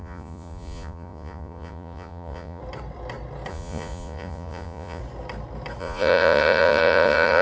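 Edison Amberola cylinder phonograph running with a blue Amberol cylinder on the mandrel, giving a light, even ticking about three times a second. About six seconds in, a much louder sound starts abruptly as the record begins playing through the horn.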